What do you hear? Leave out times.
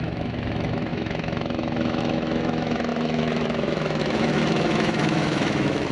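Light helicopter flying with an underslung load on a long line.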